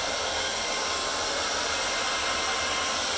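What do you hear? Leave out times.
Handheld hair dryer running steadily on high, blowing air across wet acrylic paint. A faint high whine comes and goes over the rush of air.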